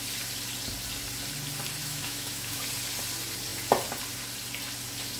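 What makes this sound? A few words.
frying oil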